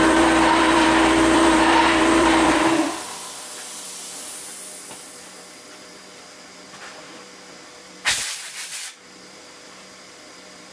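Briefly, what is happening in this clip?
Hardinge CHNC CNC lathe running its threading cycle with the coolant on: a steady machine hum with a held tone under a strong hiss.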